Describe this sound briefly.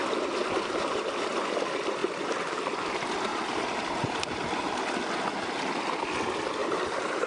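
A steady rushing noise that stays even throughout, with no clear pitch.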